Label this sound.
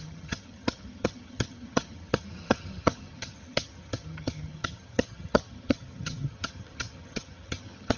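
pestle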